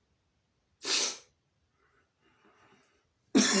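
A man sneezes once, short and sharp, about a second in, then breathes faintly. Near the end he breaks into a loud laugh and a cough.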